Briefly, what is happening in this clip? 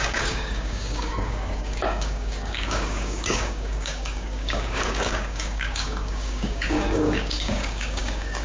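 Scattered light clinks and taps of a spoon against serving bowls and plates during a meal.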